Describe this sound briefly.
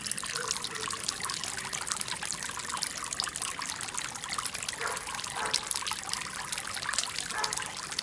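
Water trickling and splashing from a stoneware-jar fountain: a steady spill from the tall jar onto the jar below and into the small pond, with irregular bubbly plops.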